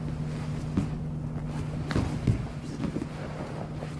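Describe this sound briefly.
Two grapplers in gis moving on a grappling mat: fabric rustling and scattered soft thumps of bodies and feet.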